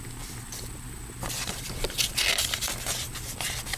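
Paper rustling as the pages of a CD booklet are turned by hand, with a few sharp crinkles, starting about one and a half seconds in.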